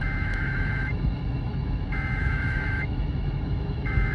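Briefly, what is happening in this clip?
Emergency Alert System SAME header broadcast on AM radio and played through a portable radio's speaker.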